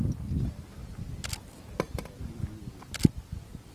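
The low boom of a 60 mm mortar shot dying away, then a few sharp clicks, the loudest near the end.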